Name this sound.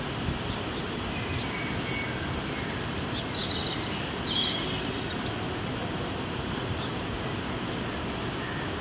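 birds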